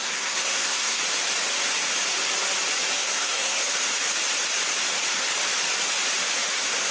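A steady, even hiss of background room noise, with no distinct events.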